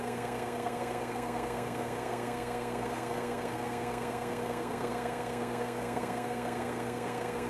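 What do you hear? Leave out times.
Steady mechanical hum of a running motor, even in pitch and level.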